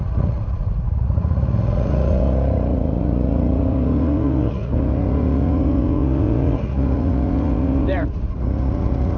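Yamaha V-Star 950's air-cooled V-twin pulling hard under full throttle in a 0-60 acceleration run, its note climbing in pitch through each gear, with quick upshifts about four and a half, six and a half and eight and a half seconds in.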